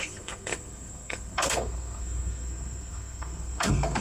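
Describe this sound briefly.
Front-panel push buttons of a Sony TA-AX285 integrated amplifier clicking as they are pressed.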